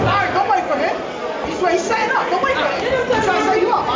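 Many overlapping voices talking at once: the chatter of people around a boxing ring.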